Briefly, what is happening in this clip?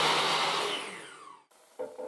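Table saw running as a chestnut board is pushed through the blade on a crosscut sled: a steady sawing noise with a faint wavering whine over a low motor hum.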